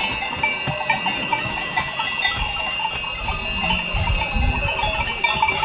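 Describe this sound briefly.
Bells on a grazing sheep flock ringing and clanking continuously, with sheep bleating now and then.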